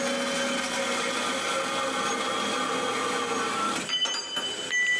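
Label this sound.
band saw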